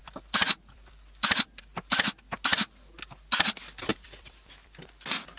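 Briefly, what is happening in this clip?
Ryobi AirStrike cordless nailer firing nails into pine slats, one sharp snap per shot.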